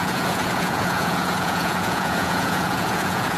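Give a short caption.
Yanmar 82 rice combine harvester running steadily while harvesting, its engine and machinery a continuous loud drone heard from the operator's seat.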